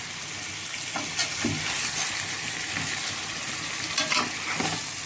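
Potatoes cooking in thick oily gravy in a steel pan, the separated oil sizzling steadily. A few short scrapes and clinks of a steel spoon against the pan as the potatoes are turned, the loudest a little after four seconds in.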